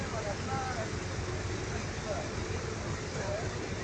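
Steady low rumble of a motor vehicle, with people talking faintly over it.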